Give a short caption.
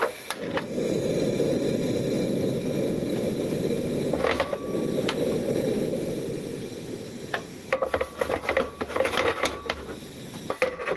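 Panko bread crumbs being dry-toasted in a steel frying pan: a dense crackle.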